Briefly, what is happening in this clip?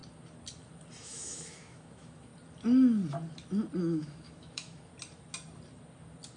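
Metal chopsticks clicking against a glass bowl of stir-fry noodles.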